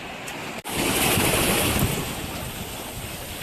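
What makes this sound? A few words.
ocean waves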